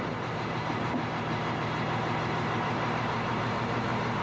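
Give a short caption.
Fishing boat's engine running with a steady, even drone.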